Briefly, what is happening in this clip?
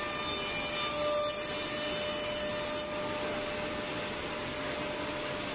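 Woodmaster WM-D200FR two-ended CNC tenoning machine running.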